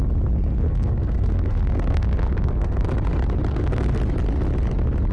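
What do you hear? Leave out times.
SpaceX Falcon Heavy's 27 Merlin engines heard during ascent: a loud, steady low rumble with crackle.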